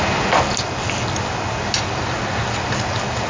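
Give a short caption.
A few short, sharp clicks from the plastic pull-start handle and new starter rope being handled and threaded.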